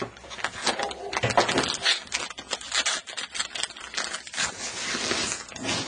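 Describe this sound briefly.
Hands handling a trading-card pack close to the microphone.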